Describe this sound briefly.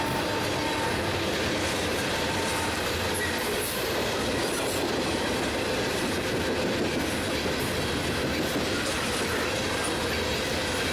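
Coal train of steel hopper cars rolling through a road crossing: a steady, loud rumble and clatter of wheels on the rails.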